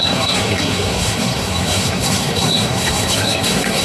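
Wire whisk stirring béchamel in a stainless steel saucepan, the tines scraping and clinking lightly against the metal pan with brief ringing tones.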